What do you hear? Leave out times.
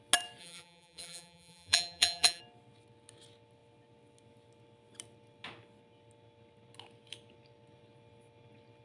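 Spoon clinking and scraping against a ceramic plate while someone eats rice, with soft chewing in between.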